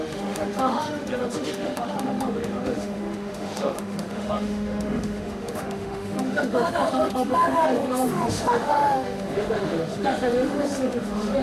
Sectorul Buiucani, Chisinau, Moldova - Trolleybus ride
Taking a trolleybus from Strada Alba Iulia to Bulevardul Ștefan cel Mare in the center of Chișinău.
Chişinău, Moldova, 19 July 2015, ~21:00